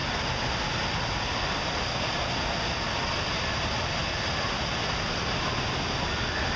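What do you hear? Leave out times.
Hot tub jets and bubbling water: a steady low rushing noise that holds at one level throughout.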